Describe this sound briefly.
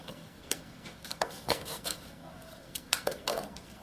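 Scattered small clicks and scrapes of plastic being worked: a knife cutting flexible corrugated PVC conduit, and the conduit being pushed into a plastic 4x2 electrical box.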